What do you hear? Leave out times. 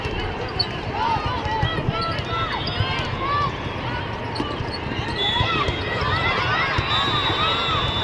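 Indoor volleyball play in a large arena: a steady hubbub of players' and spectators' voices, with sneakers squeaking on the court and sharp hits of the ball scattered through it.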